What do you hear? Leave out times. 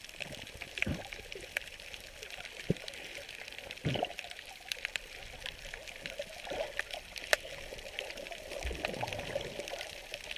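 Muffled underwater water noise: gurgling and bubbling with scattered clicks and knocks.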